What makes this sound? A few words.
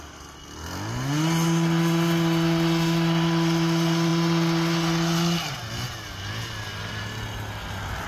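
power tool engine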